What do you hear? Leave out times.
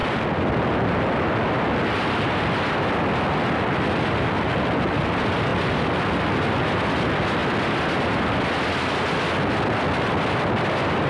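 Steady wind noise buffeting the microphone of a camera mounted on a Yamaha SS110 underbone motorcycle riding at road speed.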